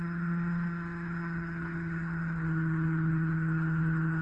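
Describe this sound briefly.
Electric motor and propeller of a Skywalker FPV model plane in flight, heard from its onboard camera: a steady buzzing whine with a hiss of rushing air beneath.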